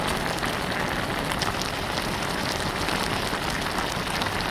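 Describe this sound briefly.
Braising liquid of semi-dried pollack boiling hard in a pot, a dense, crackling bubbling.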